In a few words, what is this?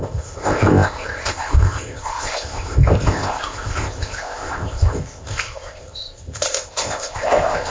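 water splashing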